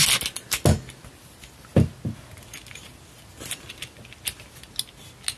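Budget bipod's spring-loaded, notched legs being pulled out and snapped back in the hand: a sharp metallic clack, a brief scraping rattle, another clack, then two more knocks and a run of lighter ticks as it is turned over.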